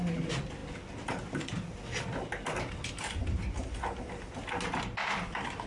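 Small clicks, taps and rustles of hands and tools working wires and terminals on a tabletop training board, irregular and scattered, with one louder, longer noise about five seconds in.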